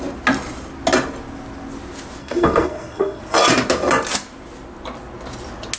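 Wooden spoon scraping and stirring dry sugar in an aluminium pudding mould over a low gas flame to start a caramel: several gritty strokes, the loudest about three and a half seconds in. Near the end comes a quick run of about seven clicks, a gas stove's spark igniter lighting a burner.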